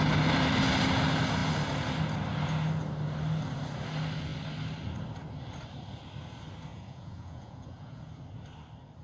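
Mitsubishi L200 pickup's engine pulling away up a snowy track, its note fading steadily as the truck drives off into the distance.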